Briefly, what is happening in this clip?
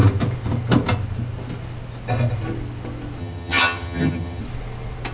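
Irregular metallic clicks and ticks of a hand tool working Allen-head button bolts into a sheet-metal bracket.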